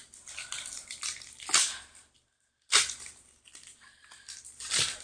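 Pokémon booster pack's foil wrapper crinkling and tearing as it is ripped open by hand. The crackling comes in two bouts with a short pause about halfway.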